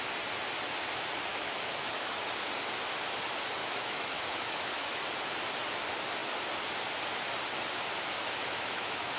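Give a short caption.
Muddy, swollen flash-flood water pouring down a rocky waterfall and rushing over boulders.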